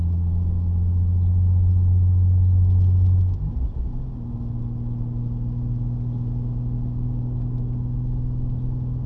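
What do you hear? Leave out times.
Nissan 300ZX's V6 engine heard from inside the cabin while driving, humming steadily.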